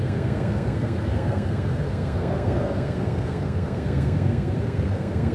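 Steady road traffic noise, a continuous low rumble of cars passing on the street below.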